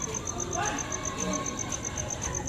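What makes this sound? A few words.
cricket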